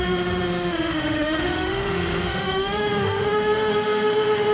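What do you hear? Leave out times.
Brushless motors and propellers of an ImmersionRC Vortex 250 Pro racing quadcopter whining in flight.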